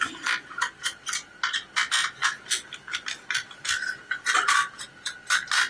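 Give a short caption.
Hand screwdriver turning small screws out of a thin sheet-metal hard-drive bracket.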